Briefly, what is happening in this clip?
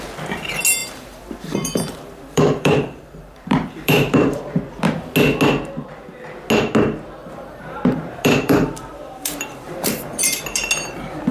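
A metal hand tool knocking and clinking against a rug during hand repair of its knots: about a dozen sharp, irregular taps, each with a short metallic ring.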